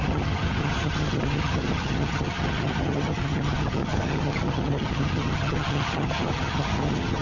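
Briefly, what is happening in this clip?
Steady, loud wind buffeting on the microphone, the rushing noise of riding at racing speed on a bicycle.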